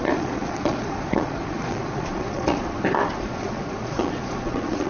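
A black spatula stirring grated coconut in ghee in a non-stick pan, knocking against the pan about seven times at uneven intervals, the loudest knock a little past two and a half seconds in, over a faint low background.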